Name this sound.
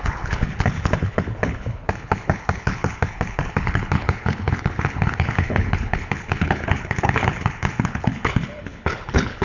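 paintball marker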